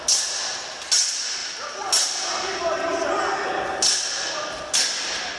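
Steel swords striking in an armoured medieval duel: five sharp metallic blows, each ringing briefly, spaced about a second apart with a longer gap in the middle, echoing in a large hall over crowd chatter.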